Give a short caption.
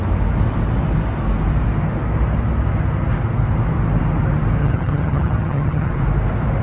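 Distant, steady low rumble of a Boeing 777-300ER's GE90 jet engines cruising at about 32,000 feet, heard from the ground as a wavering roar with a soft hiss.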